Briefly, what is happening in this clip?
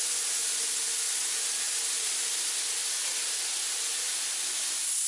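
SPA FireSense+ sprint-car fire suppression system, triggered automatically, discharging 4Fire Universal agent through its nozzle onto a burning methanol pan fire and putting it out.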